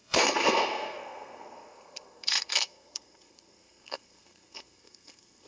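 Winchester SXP 12-gauge pump-action shotgun firing one loud shot that echoes and fades over about a second. About two seconds later the slide is racked back and forward with two quick clacks, followed by a few faint clicks.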